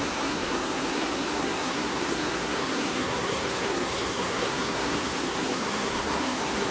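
Whitewater rapids of a forest river rushing steadily over and between boulders. The river is running high, about two feet above its usual level.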